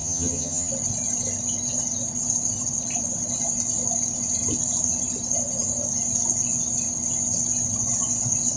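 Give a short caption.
A steady high-pitched hiss, with faint, scattered taps of a kitchen knife slicing a carrot on a plastic cutting board.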